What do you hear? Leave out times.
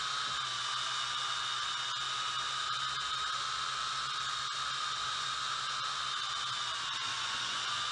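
MJX X101 quadcopter's motors and propellers whining steadily, heard up close from on board in flight. The pitch wavers a little up and down as the throttle shifts.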